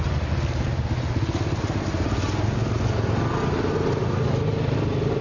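Small motorcycle engine running close by, a steady rapid putter that grows a little stronger in the second half.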